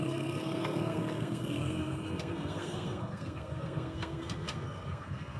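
Diesel locomotive approaching from a distance: a steady low engine rumble, with a droning tone over it that fades out about three seconds in.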